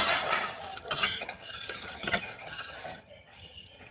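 A metal spoon stirring a sugar-and-water mixture in a stainless steel saucepan, scraping the pan and clinking against it. The stirring stops about three seconds in.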